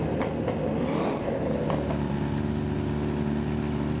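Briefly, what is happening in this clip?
Diesel pickup trucks drag racing.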